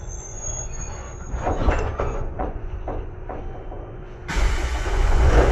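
JR Kyushu 811 series electric train slowing to a stop at a station platform, with a few clunks as it halts. About four seconds in comes a loud, sudden hiss of compressed air from the train's pneumatics, lasting nearly two seconds.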